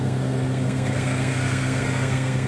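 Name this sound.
engine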